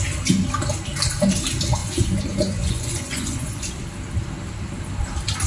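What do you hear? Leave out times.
Kitchen tap running into a stainless steel sink, splashing over hands working under the stream, with irregular splashes throughout.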